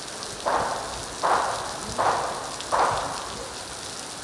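Heavy rain falling steadily, with four evenly spaced sharp beats about three quarters of a second apart from a squad of soldiers doing synchronized rifle drill, the last dying away about three seconds in.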